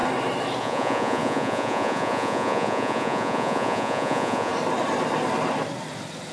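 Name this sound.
boat engine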